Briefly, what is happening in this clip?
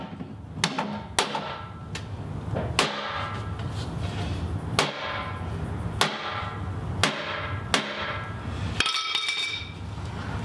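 Hammer driving nails through a wooden shield handle into the shield board.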